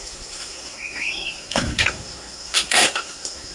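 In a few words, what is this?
hoe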